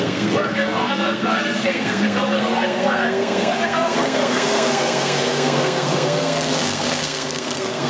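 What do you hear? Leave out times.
Several dirt-track sport mod race cars' V8 engines running hard as the pack races around the oval, their pitch rising and falling through the straights and turns, with voices mixed in.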